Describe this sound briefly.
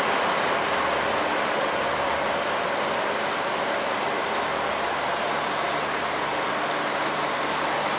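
Northern Ireland Railways CAF 3000 Class diesel multiple unit pulling into the platform, the noise of its underfloor diesel engines and wheels on the rails.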